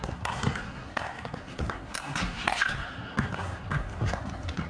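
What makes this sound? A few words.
table tennis ball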